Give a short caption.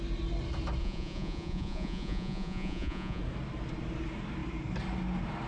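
5-ton electric forklift truck at work: a steady electric motor whine over a low rumble, with a few sharp clicks and knocks.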